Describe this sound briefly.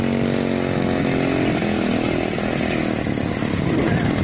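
Two-stroke engine of a Ural-2 Elektron chainsaw, mounted on a homemade moped, running while the moped is ridden.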